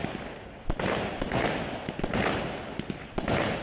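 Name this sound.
firework cake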